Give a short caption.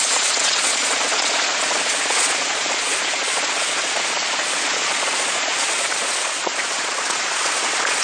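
Panko-breaded beef cutlet frying in hot oil in a cast iron skillet.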